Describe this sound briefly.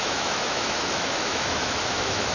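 Steady rain falling on a wet tiled balcony floor and concrete balustrade, an even hiss with faint scattered drip ticks.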